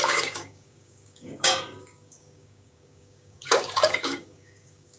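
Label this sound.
pouring milk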